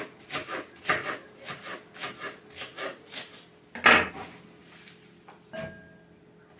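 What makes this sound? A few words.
knife slicing cabbage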